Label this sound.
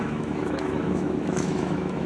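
engine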